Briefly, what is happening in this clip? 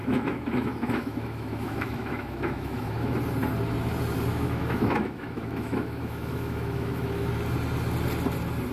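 Kato HD512E crawler excavator's diesel engine running under hydraulic load while it digs. The engine note shifts as the boom and bucket work, with scattered knocks throughout.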